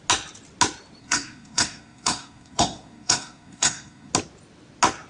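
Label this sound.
hammer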